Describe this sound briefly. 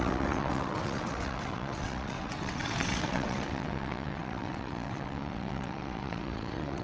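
City street traffic.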